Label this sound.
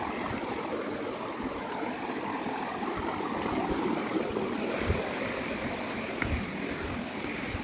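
stream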